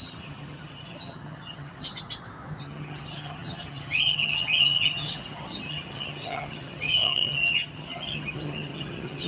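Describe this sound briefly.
Small birds chirping and calling.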